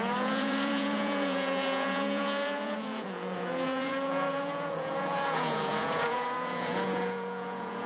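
Rallycross race car engines at full throttle, several cars racing together. The engine notes rise and fall with throttle and gear changes, with a sharp drop in pitch about three seconds in.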